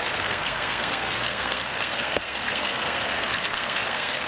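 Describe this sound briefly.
Heavy rain pouring onto a flooded street, a steady hiss, with cars splashing through the floodwater.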